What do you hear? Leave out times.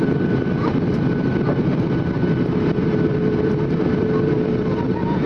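Steady cabin noise of a Boeing 737 in descent, heard from a seat over the wing: a deep roar of airflow and the engines.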